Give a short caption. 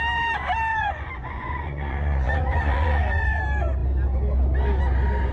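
Gamecocks (fighting roosters) crowing.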